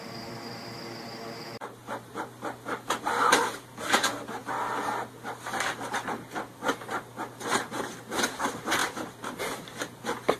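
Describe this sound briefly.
Canon inkjet printer printing.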